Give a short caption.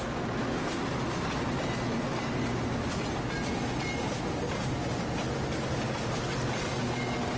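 MBTA commuter train passing at speed.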